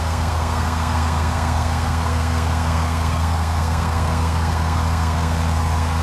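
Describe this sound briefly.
Two Case IH Axial-Flow combines, a 1660 and a 1440, running side by side: a steady diesel engine drone with a deep low hum and a faint machinery whine over it, as the 1660's unloading auger transfers shelled corn into the 1440.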